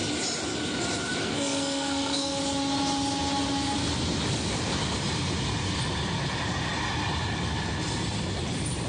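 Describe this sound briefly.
Twin Indian Railways WAG-5 electric freight locomotives sounding their air horns.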